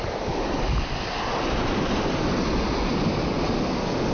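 Surf breaking and washing up a sand-and-pebble beach, one wave swelling louder a second or so in, with wind buffeting the microphone.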